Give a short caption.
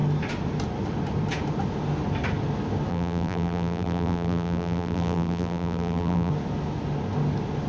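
Hoover washer-dryer running a hot tumble-dry cycle on bed linen and towels: a steady drum and motor drone with light knocks as the laundry tumbles.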